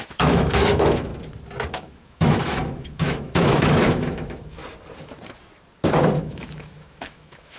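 Heavy objects dropped into a sheet-metal car trailer bed: four loud thuds, each dying away over about a second.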